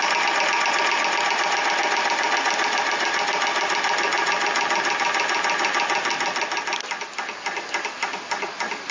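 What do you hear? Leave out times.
Huxtable hot air (Stirling-type) model engine running steadily, its moving parts giving a fast, even mechanical clatter.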